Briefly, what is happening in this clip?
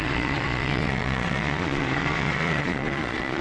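Snowmobile engine running under way, with a steady rushing noise underneath.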